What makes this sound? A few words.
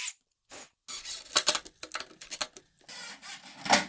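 drill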